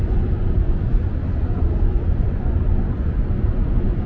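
Steady low rumble of a Montreal metro Azur train running on its rubber tyres, with a faint steady hum above it.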